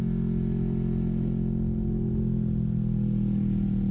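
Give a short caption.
Kawasaki Vulcan S 649cc parallel-twin engine running through a Delkevic 550mm slash full exhaust, heard from the rider's seat under way.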